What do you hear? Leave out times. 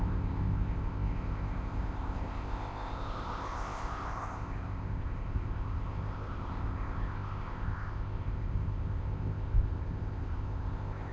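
A car driving slowly in dense traffic, heard from inside the cabin: a steady low engine and road rumble that swells up and falls back several times.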